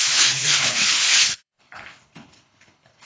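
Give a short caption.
A sheet of sandpaper rubbed by hand over a plastered wall, in several bouts of quick scratchy strokes.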